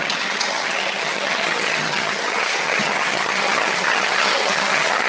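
Applause: many hands clapping together, breaking out at the start and holding steady.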